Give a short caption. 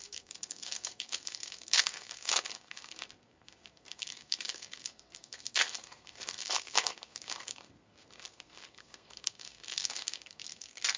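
Foil trading-card packs being torn open and handled: crinkling wrappers with spells of tearing, coming in irregular flurries with short lulls between them.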